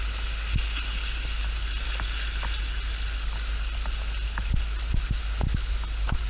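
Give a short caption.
Steady wind rumble on the microphone.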